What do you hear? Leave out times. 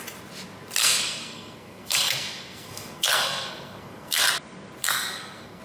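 Hands squeezing and pressing slime: irregular sticky squelches and crackles.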